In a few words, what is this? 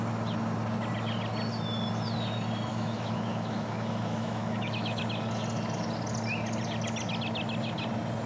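bird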